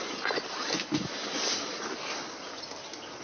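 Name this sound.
footsteps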